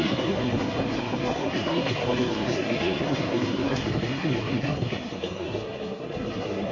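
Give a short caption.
A Rhaetian Railway Ge 4/4 II electric locomotive and its Glacier Express panorama coaches roll slowly past, with a steady rumble of wheels on rail.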